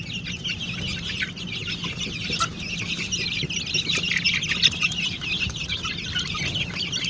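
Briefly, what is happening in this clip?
A flock of Aseel chickens, hens and half-grown chicks, with a dense, continuous high-pitched cheeping mixed with clucks.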